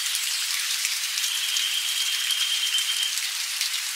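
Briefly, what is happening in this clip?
Steady rain pattering on leaves, heard as an even hiss.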